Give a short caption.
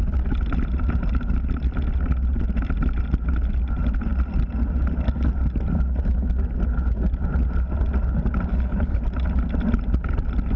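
Wind buffeting the mountain bike's action-camera microphone as a heavy, steady rumble, with the bike rattling and clicking over the rough trail at speed.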